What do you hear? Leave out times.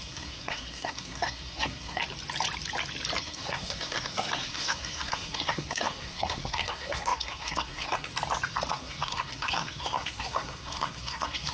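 A kelpie lapping carrot juice from a small glass bowl: a fast, steady run of wet tongue laps and slurps, with no break.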